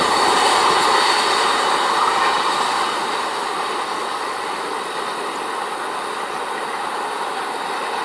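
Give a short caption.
Kalka Mail's passenger coaches passing close at speed, with rapid wheel clatter over the rails and a steady drone.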